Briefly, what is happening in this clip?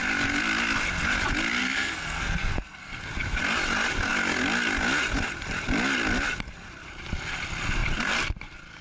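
Honda CRF450 dirt bike's single-cylinder four-stroke engine revving up and down again and again as the throttle is worked while riding. Underneath is a steady rush of wind and riding noise.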